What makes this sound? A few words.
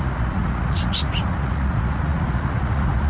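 bird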